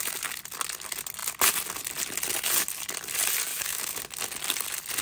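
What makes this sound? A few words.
plastic bag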